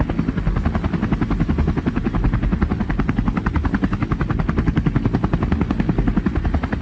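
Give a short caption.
Robinson R44 Clipper helicopter in cruise flight, heard from inside the cabin: a steady drone of rotor and engine with rapid, even rotor beats throughout.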